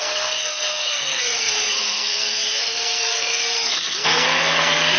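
Electric angle grinder with a thin cutoff wheel cutting through a rusted control-arm bolt. The motor's whine sags in pitch as the wheel bites into the metal, and the grinding grows louder and harsher about four seconds in.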